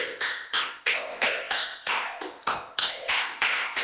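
Metal taps on tap shoes striking a board in a quick, even rhythm of about three or four sharp taps a second, each ringing briefly.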